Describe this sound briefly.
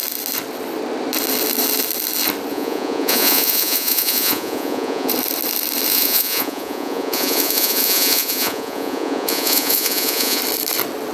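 Stick (manual arc) welding with a 3 mm rutile electrode at 90 amps on a vertical pipe joint: the arc crackles and sizzles steadily.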